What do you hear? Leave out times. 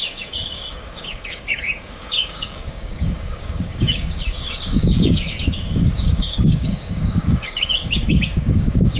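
Dawn chorus: several songbirds singing at once in overlapping phrases.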